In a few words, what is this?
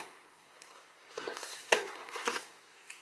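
paper bag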